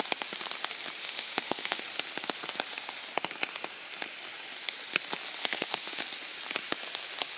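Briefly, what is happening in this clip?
Steady rain falling on leaves and ground.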